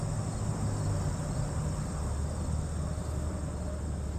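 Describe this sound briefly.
Insects chirring steadily in a steady high-pitched drone, over a low rumble.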